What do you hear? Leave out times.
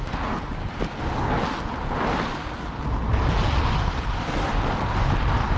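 Steady rushing noise of wind and road traffic, heaviest in the low end.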